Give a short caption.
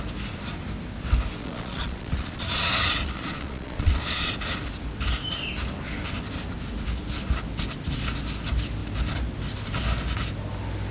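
Soft, scratchy rustling of dragon's beard candy's fine sugar threads as fingers wrap them around crushed peanuts and roll the bundle on a wooden board.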